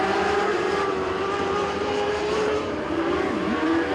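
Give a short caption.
Several Mod Lite dirt-track race cars running together on an oval, their engines revving up and easing off in turn so the pitch keeps rising and falling.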